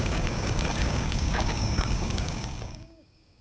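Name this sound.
owl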